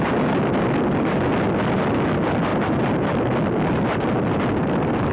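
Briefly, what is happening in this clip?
Steady, loud wind rushing over the microphone, mixed with engine and road noise from a motorcycle riding at speed.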